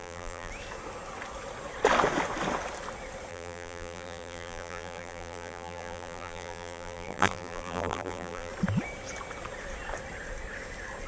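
A splash on the pond surface about two seconds in, then a sharp click and smaller splashes around eight to nine seconds, over a steady hiss of light rain falling on the water.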